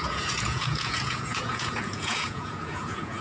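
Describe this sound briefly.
Small scattered clicks and light scraping taps of a plastic spoon scooping crushed graham crackers and sprinkling them onto donuts on a plate.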